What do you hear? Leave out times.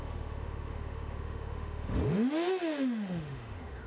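Motorcycle engine idling.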